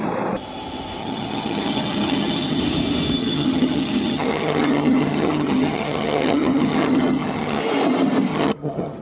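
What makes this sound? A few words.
train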